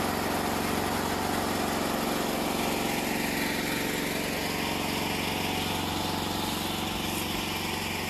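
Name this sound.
generator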